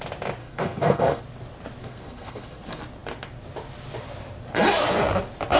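Zipper on a quilted fabric bag being pulled open in a series of short runs, loudest near the end as the front flap comes free.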